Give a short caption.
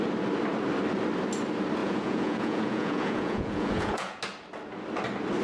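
Hundred-year-old 50-pound Little Giant mechanical power hammer running and striking a hot knife blade between its dies in rapid blows, forging the blade down to thickness.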